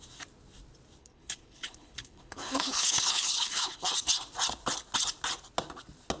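Metal fork stirring thick cake batter in a plastic mixing bowl: scattered clicks of the fork against the bowl, turning into quick, continuous scraping from about two and a half seconds in.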